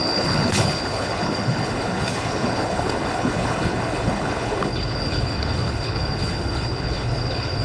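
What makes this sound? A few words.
click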